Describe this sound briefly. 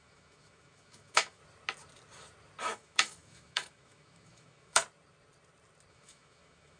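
A kitchen knife cutting through cabbage onto a wooden chopping board.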